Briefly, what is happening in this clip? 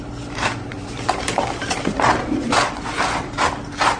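Orchid bark potting mix crunching and scraping as it is pressed and settled by hand into a terracotta pot, in three spells of rapid scratchy rustling with a few single clicks between. A steady low hum runs underneath.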